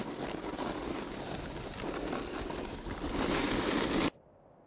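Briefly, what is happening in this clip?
Snowboard sliding and carving over groomed snow, a loud scraping hiss.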